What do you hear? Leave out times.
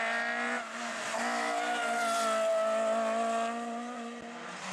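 Rally cars at full speed on a tarmac stage, a Peugeot 207 and a Mitsubishi Lancer Evolution among them. Their four-cylinder engines rev hard, the pitch climbing and dropping back with each gear change as the cars pass.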